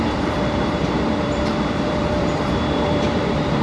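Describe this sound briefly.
Train running along the rails, heard from inside the passenger car.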